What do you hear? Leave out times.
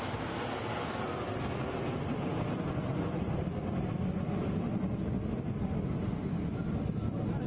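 Jet engines of a formation of aerobatic jets flying past.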